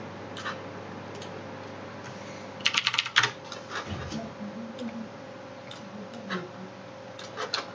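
Computer keyboard typing: a quick run of about six keystrokes a little after two and a half seconds in, then scattered single clicks, over a faint steady electrical hum.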